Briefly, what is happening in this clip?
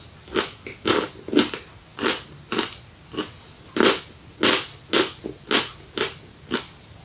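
Close-up chewing of a mouthful of chalk.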